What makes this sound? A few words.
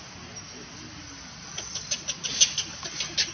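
monkey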